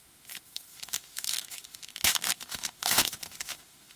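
Wrapper of a 2014 Topps Gypsy Queen baseball card pack being torn open and crinkled: several quick, irregular bursts of rustling with a sharp snap a little after two seconds in.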